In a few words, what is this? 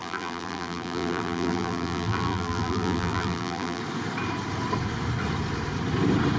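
train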